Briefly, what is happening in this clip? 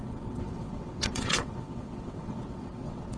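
Light clicks and clinks of small metal and plastic chainsaw parts being handled during a Stihl 029 teardown.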